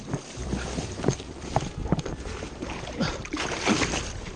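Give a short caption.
Wader-clad legs sloshing and splashing through shallow river water, with small knocks of stones underfoot.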